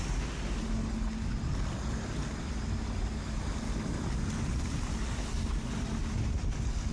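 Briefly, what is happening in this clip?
Jet ski engine running at speed, with water spray rushing off the hull and wind buffeting the microphone.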